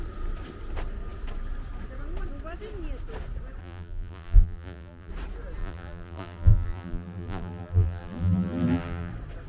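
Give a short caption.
Car engine idling nearby.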